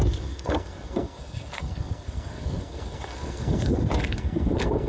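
Footsteps on pavement, about two a second, with wind buffeting the microphone and a louder thump just after the start.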